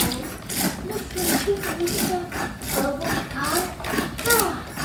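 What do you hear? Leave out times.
Clicks and taps of plastic toy parts being handled in a toy bathtub, under a child's quiet murmuring voice.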